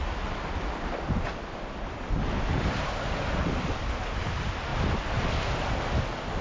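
Lake waves washing and splashing against a rocky shore, with wind buffeting the microphone in a steady low rumble.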